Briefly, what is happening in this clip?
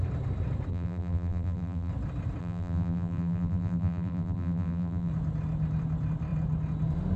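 Diesel engine of a JCB tracked excavator running at idle with a steady low rumble.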